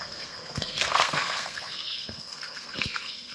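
Shallow creek water trickling over a flat rock bed, with a few bird chirps near the end and a steady high-pitched whine behind it.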